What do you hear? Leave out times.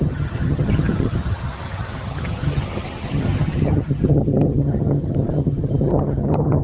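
Wind buffeting the microphone of a handheld phone.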